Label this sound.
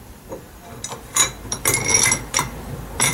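rocker arm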